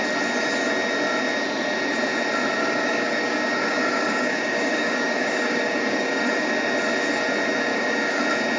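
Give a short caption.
Skew chisel cutting a spinning cross-grain blank of mixed woods on a wood lathe: a steady scraping hiss over a constant high whine from the running lathe.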